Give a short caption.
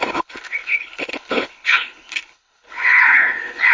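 Crow cawing.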